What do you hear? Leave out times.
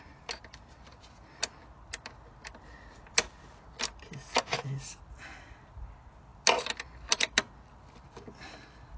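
Metal spanner clinking and clicking against a nut on the wiper motor linkage as it is tightened by hand. The sound comes in short irregular clusters of sharp metallic clicks with quiet gaps between.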